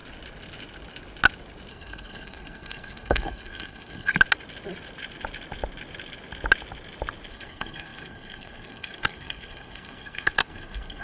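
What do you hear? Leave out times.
Underwater sound heard through a speargun-mounted camera.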